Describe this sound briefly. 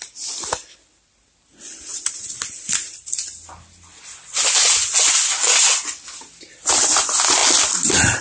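Polystyrene packing peanuts and packaging rustling and crinkling as hands dig through a cardboard box, with scattered clicks and taps.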